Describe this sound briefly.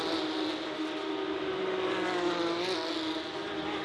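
Race car engines passing one after another. Each swells and fades as it goes by, its pitch sliding up and down through gear changes.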